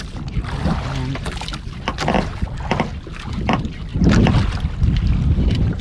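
Wind buffeting the microphone and water washing against a small outrigger boat, with several short splashes and knocks as a handline is worked from the bow.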